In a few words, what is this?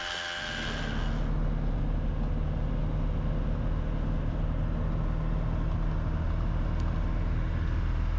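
van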